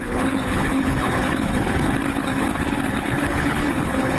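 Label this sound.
car engine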